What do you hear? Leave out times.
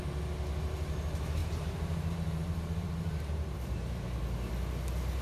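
Volvo B10TL double-decker bus's six-cylinder diesel engine running under way, a low steady drone heard from inside the upper deck.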